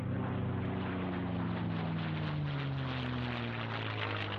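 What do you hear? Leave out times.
Packard Merlin V-1650-7 V12 of a P-51D Mustang in aerobatic flight, heard from inside the cockpit as a steady engine drone mixed with wind and airframe noise.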